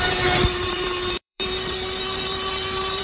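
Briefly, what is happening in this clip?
High-speed rotary tool with an abrasive cut-off disc grinding down a piece of lapis lazuli.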